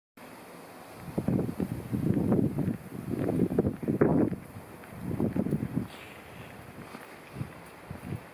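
Wind buffeting the microphone in irregular low gusts, heaviest in the first half, then easing to a light background rush.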